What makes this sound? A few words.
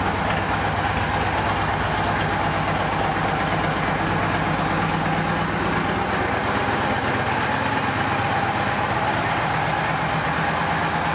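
motorcycle engine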